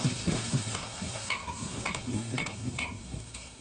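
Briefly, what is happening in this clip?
Boiled noodles sizzling steadily in hot oil in a wok.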